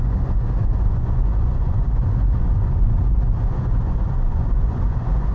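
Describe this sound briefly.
Steady low rumble of a car driving, engine and tyre noise heard from inside the cabin, with no change in pace throughout.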